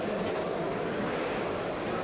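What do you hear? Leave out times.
Electric brushless 13.5-turn RC touring cars running on a carpet track, their motors whining in high-pitched glides that rise and fall as they accelerate and brake, over a steady wash of hall noise.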